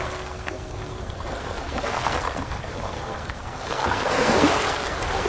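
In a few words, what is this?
waves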